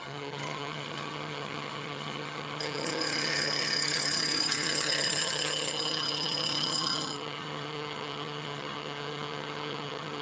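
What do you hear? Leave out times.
Wood lathe running with the blank spinning on an offset centre, its motor hum steady.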